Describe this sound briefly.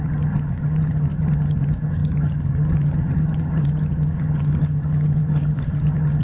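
Steady low wind rumble on the microphone of a bicycle-mounted action camera riding at about 30 km/h.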